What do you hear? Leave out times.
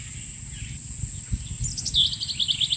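Birds singing.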